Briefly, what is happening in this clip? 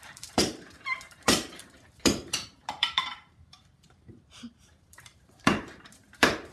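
An Estwing Sportsman camp axe with a stick of firewood on its bit, struck down again and again onto a log chopping block to split stove wood and kindling.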